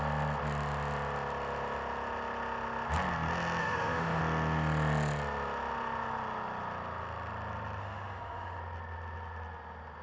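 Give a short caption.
Motorcycle engine running under way with wind rush.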